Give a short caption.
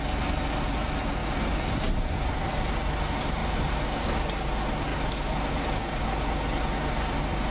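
Heavy vehicle engine idling steadily, a low rumble.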